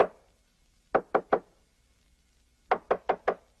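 Knocking on a door in quick runs: a single knock at the start, three rapid knocks about a second in, then four more about three seconds in. A man's voice calls "Nena?" at the end.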